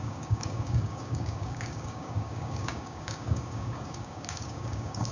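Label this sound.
embers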